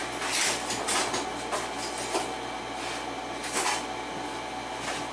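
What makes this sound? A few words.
metal tools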